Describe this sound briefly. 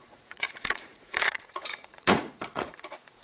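Handling noise.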